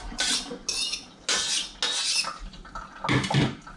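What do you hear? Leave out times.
Utensil and plastic bowls clattering at a kitchen sink as soaked instant noodles are stirred and handled.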